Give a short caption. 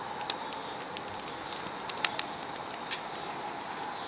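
Wood campfire crackling softly, with scattered small sharp pops over a steady outdoor background hiss.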